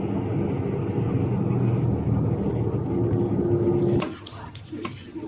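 A steady low rumble that cuts off suddenly about four seconds in, followed by a few sharp clicks as a scalpel blade scrapes at a thick toenail.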